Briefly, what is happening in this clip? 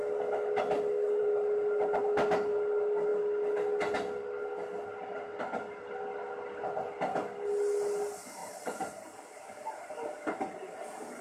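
Keikyu 600 series electric train running, with its drive's mechanical tones and irregular clicks of the wheels over rail joints.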